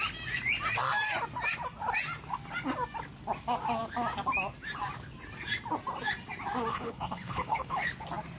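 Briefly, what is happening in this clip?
A mixed flock of Muscovy ducks and chickens feeding together on scattered grain, with frequent short, overlapping calls and the clicks of beaks pecking the ground.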